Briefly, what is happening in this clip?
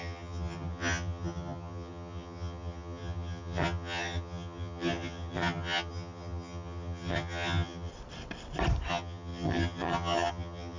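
Kitchen food-prep handling sounds: scattered knocks and clicks of utensils and dishes against a wooden cutting board.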